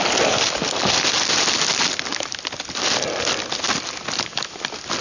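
Close rustling and crinkling with scattered crackles and clicks, loudest about a half to one and a half seconds in.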